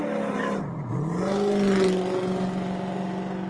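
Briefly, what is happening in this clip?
Several performance cars revving and accelerating away one after another, their engine notes climbing and dropping in pitch again and again, often overlapping.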